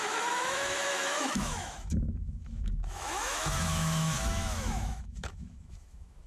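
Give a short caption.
Oregon CS300 battery-powered chainsaw cutting a log on a nearly flat battery.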